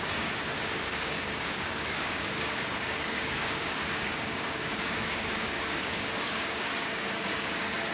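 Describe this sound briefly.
Horizontal hydraulic baler running.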